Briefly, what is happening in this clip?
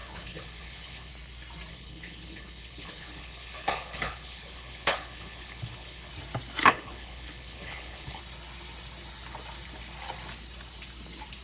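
A baby Virginia opossum chewing soft fruit with its mouth open: wet smacking and clicking sounds, in short clusters with pauses between them, over a steady low hum.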